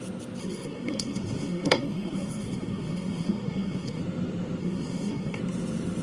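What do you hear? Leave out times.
Electric nail drill running steadily, its small diamond bit (a mini bat bit, set to about 5 to 6) rubbing and grinding away loose cuticle skin. A few sharp clicks are heard.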